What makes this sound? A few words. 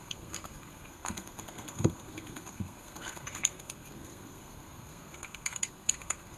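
plastic toy parts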